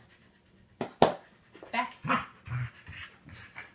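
A Pembroke Welsh corgi panting with its mouth open, broken by a sharp click about a second in.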